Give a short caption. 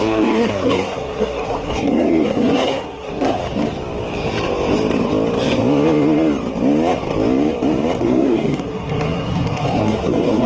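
Off-road racing motorcycle engine under hard riding, its revs rising and falling again and again as the throttle opens and closes, with occasional knocks.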